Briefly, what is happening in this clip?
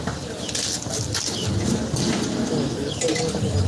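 Metal clicks and scrapes of a Toyota HiAce rear brake drum being handled and worked onto the hub over new brake shoes, with bird calls in the background.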